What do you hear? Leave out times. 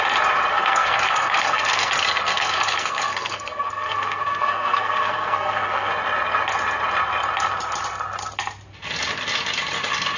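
Marbles and toy vehicles rolling down a marble-run track: a continuous dense rattle of small clicks with a steady ringing tone.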